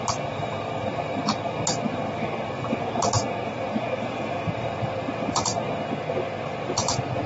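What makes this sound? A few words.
computer mouse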